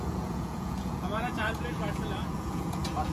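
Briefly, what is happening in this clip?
A few sharp clinks of a steel ladle against a large flat cooking pan and a steel bowl, over a steady low rumble and the chatter of voices.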